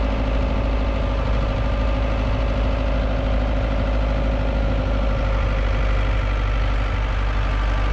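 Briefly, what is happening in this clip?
Ford 5030 tractor's 4.2-litre four-cylinder diesel engine running steadily.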